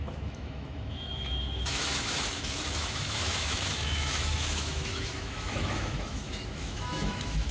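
Thin plastic carrier bag rustling and crinkling as bananas are pulled out of it, over a low steady hum.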